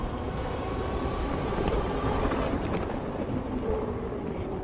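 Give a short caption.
Bafang BBSHD mid-drive e-bike motor whining, the pitch climbing again and again as the bike accelerates and dropping off between pulls, over a low rumble of wind on the microphone.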